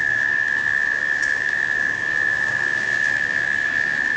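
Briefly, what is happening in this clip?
A chorus of cicadas drones at one steady high pitch, over the hiss of rain falling on leaves and wet paving with scattered raindrop ticks.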